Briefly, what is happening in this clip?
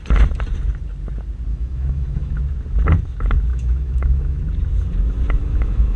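Inside the cabin of a Toyota Land Cruiser 120 rally car driving fast over a rough dirt track: steady low engine and road rumble.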